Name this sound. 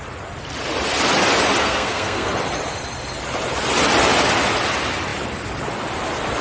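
sea waves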